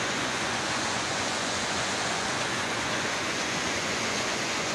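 A mountain stream cascading over boulders into a rock pool: a steady rush of falling water.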